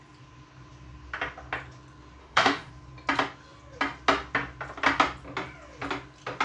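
Glass plates and bowls clinking and tapping as rice and chicken are eaten by hand: a dozen or so sharp, irregular clicks starting about a second in.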